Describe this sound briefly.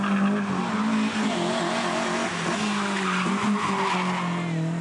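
Rally car engine running hard at a high, steady, slightly wavering pitch, over a loud rushing noise with scattered crackles.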